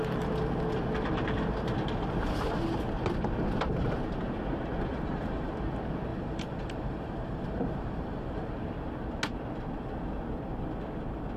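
Steady engine and tyre noise heard inside a big truck's cab cruising at highway speed, with a few sharp clicks or rattles, the loudest about nine seconds in.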